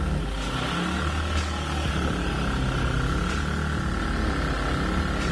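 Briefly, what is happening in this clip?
Modified Honda GX200 single-cylinder engine running under way on a Mud-Skipper longtail mud motor, its pitch rising and falling a little with the throttle.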